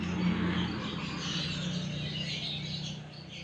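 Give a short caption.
Many small birds chirping and twittering continuously in the background, with a faint steady low hum.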